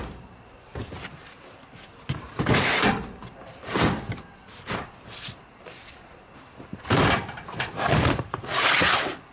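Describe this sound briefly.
Large hard-plastic storage bins being slid and set down in a pickup truck bed: about six hollow knocks and scrapes, some sharp, some drawn out as a bin slides across the bed.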